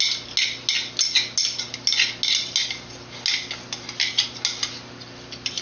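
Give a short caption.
Chopsticks clicking and scraping against a ceramic rice bowl as rice is shovelled from the bowl into the mouth.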